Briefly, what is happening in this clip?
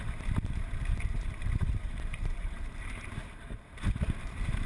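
Wind buffeting a helmet-mounted camera's microphone, mixed with the rumble and rattle of a downhill mountain bike on a gravel trail, with a few brief dips.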